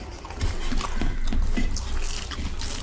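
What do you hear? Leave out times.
Close-up wet eating sounds: chewing and lip smacking on mouthfuls of rice and fish curry, with fingers squishing and mixing the rice on a stainless steel plate, in many irregular small clicks and squelches.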